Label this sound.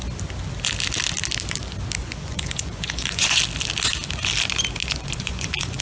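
packaging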